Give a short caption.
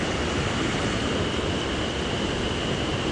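Mountain stream rushing steadily.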